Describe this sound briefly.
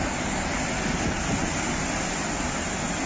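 Chitrakoot Falls on the Indravati River in heavy flood flow, a loud, steady rush of water pouring over the rock ledges and crashing into the pool below.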